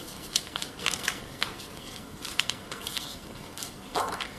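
A sheet of origami paper being folded and creased by hand into a smaller square, with soft crinkling and scattered sharp little crackles as the creases are pressed down.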